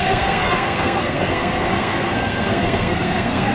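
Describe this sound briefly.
Double-stack intermodal container well cars rolling past at speed: a steady rumble of steel wheels on rail with repeated clicking and a faint wavering ringing whine.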